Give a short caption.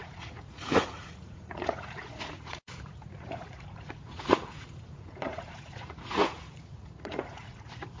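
Plastic bucket bailing muddy water out of a shallow pond.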